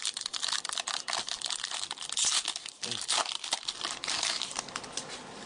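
A shiny plastic football-card pack wrapper being torn open and crumpled by hand: a rapid run of crinkles and rips that dies away near the end.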